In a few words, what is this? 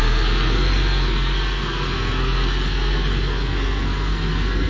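truck engine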